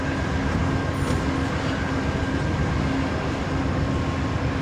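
Amtrak passenger train standing at a station: a steady mechanical hum with a few constant tones over it.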